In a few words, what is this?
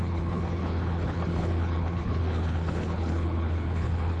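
boat engine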